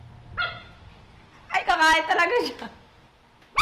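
Small dog barking: one short bark about half a second in, then a louder run of high barks and yelps around the middle, and a sharp loud sound just before the end.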